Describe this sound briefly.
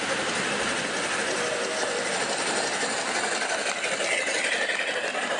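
A 1/8 scale ride-on miniature train running along the track, its wheels clicking over the rails with a steady whine.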